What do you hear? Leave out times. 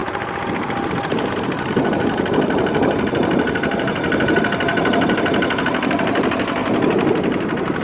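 Single-cylinder diesel engines of two-wheel walking tractors running under load, pulling trailers of rice sacks through deep sticky mud. A steady, knocking engine note, which changes abruptly a few times.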